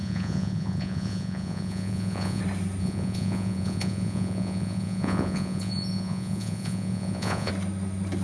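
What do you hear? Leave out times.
Large cylinder printing press running steadily, a low mechanical hum with scattered clacks from its moving parts.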